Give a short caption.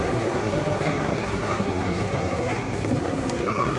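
Massey Ferguson 860 combine running close by, a steady engine and machinery drone.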